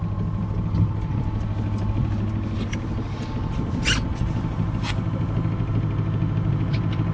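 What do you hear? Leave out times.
Sailboat's inboard engine running smoothly under way, a steady low drone.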